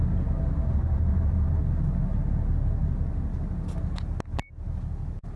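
Steady low rumble with a noisy hiss over it, the background noise of a container ship underway heard from its forecastle deck. A few sharp clicks and a brief cut-out come about four seconds in.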